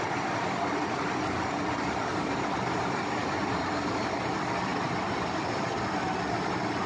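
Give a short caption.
Cabin noise of an MTR Island Line M-Train running through a tunnel: a steady rumble of wheels on rail and running gear.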